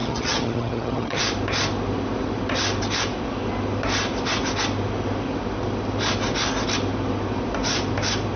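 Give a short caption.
Orange rind being grated on a metal rasp zester.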